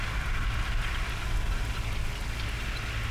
tractor doing its thing on the field in the distance. going back and forth, dragging some kind of farming contraption. (roland r-07)
wielkopolskie, Polska, 14 August 2019, ~12:00